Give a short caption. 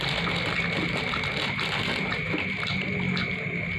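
Eating sounds.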